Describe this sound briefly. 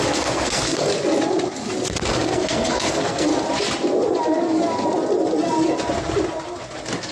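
A flock of teddy pigeons cooing continuously in their loft, with frequent sharp flutters and claps of wings as birds take off and land.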